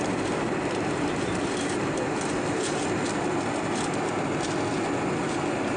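Steady cabin rumble of a Boeing 747-400 taxiing: the engines and rolling landing gear heard from a window seat, with faint scattered clicks.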